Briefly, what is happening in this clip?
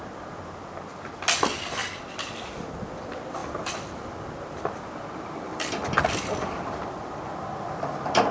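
Steel sparring rapier blades clashing and scraping against each other in quick clusters of sharp metallic clinks, with pauses between exchanges.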